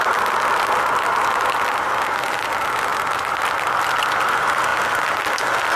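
Steady hiss of passing road traffic, easing off in the middle and swelling again near the end, with faint scattered ticks over it.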